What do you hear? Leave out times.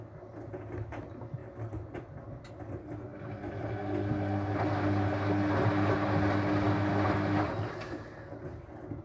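Hotpoint WF250 front-loading washing machine tumbling its wet load in the rinse, with the motor humming and water sloshing in the drum.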